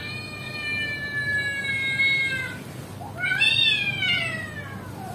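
Cat meows played back through a phone's speaker: two long drawn-out calls, the first held and sinking slightly, the second rising and then falling away.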